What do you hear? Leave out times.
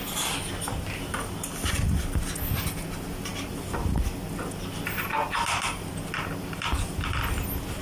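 Scattered soft clicks and knocks of plastic fender-mount parts being handled and fitted on a bicycle seat post, at irregular intervals.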